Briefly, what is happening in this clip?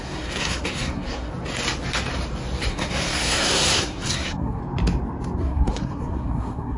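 Brown kraft pattern paper being handled and cut on a worktable.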